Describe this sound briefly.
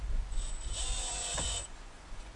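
Cordless drill/driver driving wood screws into cedar fence boards.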